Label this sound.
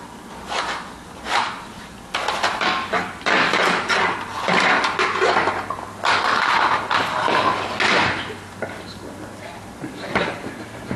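hand tools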